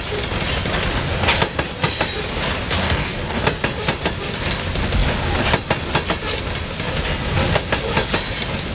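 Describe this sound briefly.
Loaded grain covered hopper cars rolling past, their wheels clicking over the rail joints in a continuous clickety-clack over steady rolling noise.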